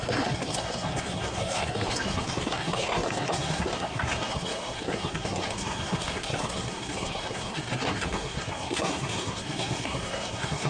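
Car driving along a rough, stony dirt track, heard from its roof: a steady noise of tyres on gravel and rock, with irregular knocks and clatters as the wheels go over stones.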